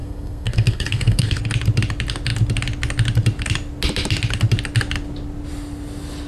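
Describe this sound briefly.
Fast typing on a Pulsar PCMK TKL mechanical keyboard fitted with TaiHao WOB keycaps: a dense run of key clacks.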